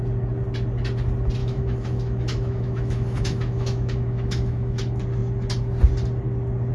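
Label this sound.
kitten claws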